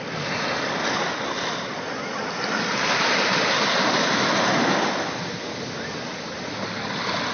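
Small waves washing onto the shore, one wave breaking louder about halfway through, with some wind on the microphone.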